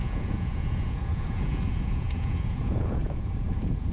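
Wind noise buffeting the camera microphone while a time-trial bike is ridden at about 30 km/h: a steady, loud low rush.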